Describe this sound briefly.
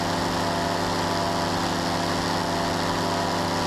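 Powered parachute engine and propeller running steadily in flight.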